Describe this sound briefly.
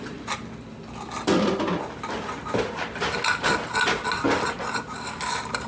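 Many cats eating from metal and plastic bowls on a tile floor: irregular clicks, clinks and scrapes of bowls pushed on the tiles as they eat.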